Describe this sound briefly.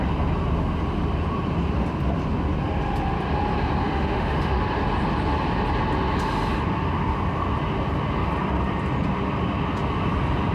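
Kintetsu 22000-series limited express heard from inside the car while running at speed: a steady rumble of wheels on rail with a few light clicks.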